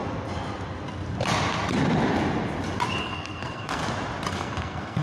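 Badminton rackets striking a shuttlecock in a fast doubles rally: five sharp hits about a second apart, starting about one and a half seconds in, the second the loudest, with a short squeak just after the third.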